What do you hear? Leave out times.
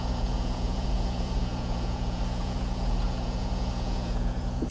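Hot air rework station running with a steady hum and blowing air.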